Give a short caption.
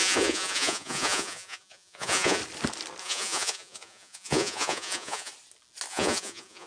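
Cardboard boxes and plastic-wrapped packaging being handled: a string of knocks and thumps with bursts of crinkling and rustling.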